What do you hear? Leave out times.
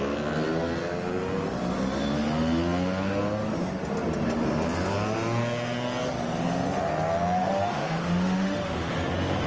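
Motor scooters riding past one after another, each small engine's pitch rising as it accelerates away, the revs of several overlapping.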